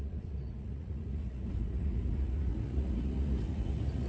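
Low, steady rumble of a tank column passing close by, heard from inside a car; it grows louder about two seconds in.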